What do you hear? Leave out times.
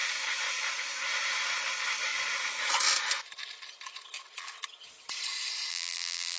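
Gas torch flame hissing steadily as it heats a link of a sterling silver chain.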